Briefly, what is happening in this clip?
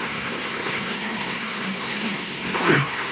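Water from a pull-down sink sprayer running steadily onto a puppy's wet coat and the stainless steel sink, an even hiss.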